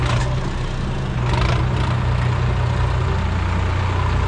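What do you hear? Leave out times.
Sonalika DI 745 RX tractor's diesel engine running hard, pulling a trolley fully loaded with soil.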